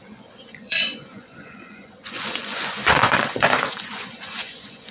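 A single sharp clink of a fork against a plate about a second in, ringing briefly. It is followed by a few seconds of rustling with two louder scuffs.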